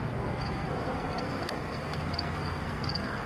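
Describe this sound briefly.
Freight train in a rail yard: a steady low rumble of rolling cars and engine noise.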